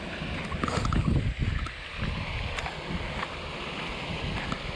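Wind buffeting the camera microphone, an uneven low rumble over a steady outdoor hiss, with a few light clicks about a second in.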